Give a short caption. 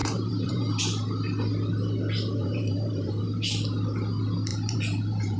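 A steady low hum runs throughout.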